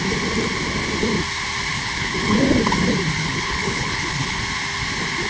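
Honey bees humming around an opened hive over a steady hiss, with two puffs of a bee smoker's bellows, about half a second and about two and a half seconds in.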